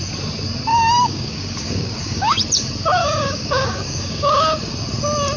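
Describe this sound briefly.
Short, clear animal calls at scattered moments: two single calls.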